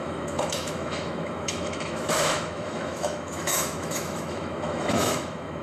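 Kitchen items being handled: two sharp knocks about three seconds apart, with a fainter knock between them, over steady background noise.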